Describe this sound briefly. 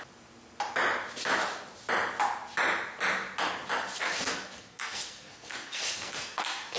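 Table-tennis rallies: a celluloid ping-pong ball clicking off rubber paddles and bouncing on a STIGA table, in a quick, even run of sharp clicks.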